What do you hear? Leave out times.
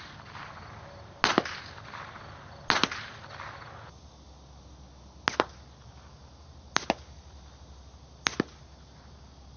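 Suppressed .22 pistol shots through a Bowers Bitty suppressor with CCI subsonic ammunition, the suppressor shot dry.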